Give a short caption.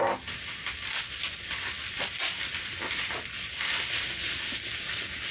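Plastic bubble wrap crinkling and rustling as it is cut open and pulled apart by hand.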